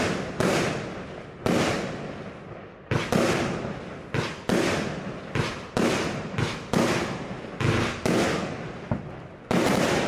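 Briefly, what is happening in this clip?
A 25-shot, 25 mm consumer fireworks cake (Evolution Fireworks 2304 'Sunset') firing in quick succession.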